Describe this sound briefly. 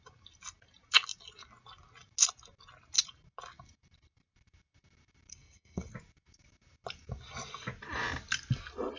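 Close-up mouth sounds of eating boiled artichoke leaves: wet lip smacks and clicks as a leaf is pulled through the teeth and chewed.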